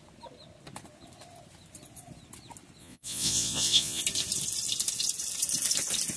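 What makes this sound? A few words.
frying oil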